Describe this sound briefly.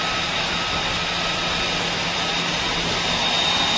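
F-35B Lightning II's F135 turbofan running on a ship's flight deck: a steady jet roar with several high whining tones.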